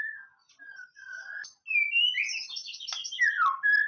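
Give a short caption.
Male white-rumped shama (murai batu) singing loudly: phrases of clear whistles and rapid chattering notes, broken by short pauses.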